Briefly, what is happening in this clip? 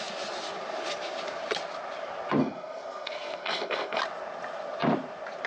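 Irregular sharp clicks and knocks of small hard objects being handled and set down.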